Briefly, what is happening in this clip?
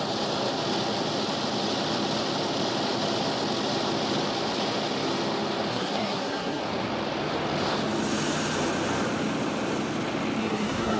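Christ Varius car wash brushes turning against the car body with water spraying on the glass, heard from inside the car as a loud, steady wash over a mechanical hum.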